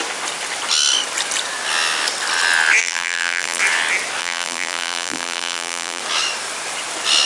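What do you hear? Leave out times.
A mallard drake bathing, splashing in the water.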